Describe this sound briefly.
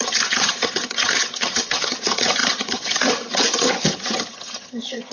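Plastic packaging crinkling and tearing as parts of an RC plane kit are unpacked by hand.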